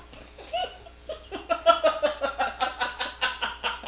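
Women laughing with hands over their faces, building about a second in into a run of quick, even pulses of laughter, about four or five a second.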